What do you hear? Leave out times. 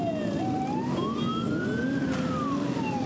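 Motorcycle engines running as bikes ride past in a parade.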